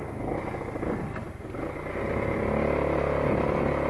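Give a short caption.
Motorcycle engine pulling the bike up a steep, rutted dirt trail.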